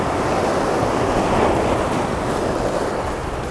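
Sea waves washing against the rocky shore, with wind on the microphone: a steady rushing that swells about one and a half seconds in and eases near the end.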